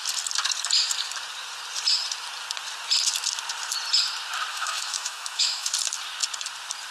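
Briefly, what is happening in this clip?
Small birds husking sunflower seeds at a feeder: European greenfinches cracking shells with their bills, a quick irregular run of small sharp clicks and crackles with husks pattering on the tray.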